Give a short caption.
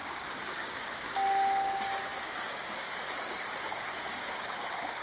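Shallow river flowing over stones, a steady rushing of water.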